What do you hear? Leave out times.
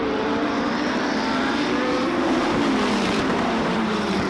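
A field of open-wheel race cars running laps, with several engines rising and falling in pitch as they pass and rev through the turns.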